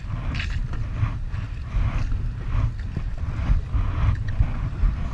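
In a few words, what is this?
kayak paddle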